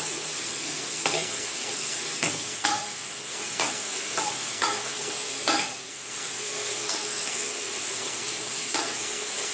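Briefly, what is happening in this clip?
Hand mixing cooked rice with grated raw mango in a stainless steel bowl: a steady soft hiss scattered with many short, light clicks.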